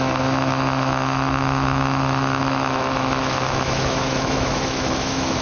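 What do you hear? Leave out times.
Radio-controlled model airplane's motor and propeller running steadily in flight, heard close from the wing with wind rushing past.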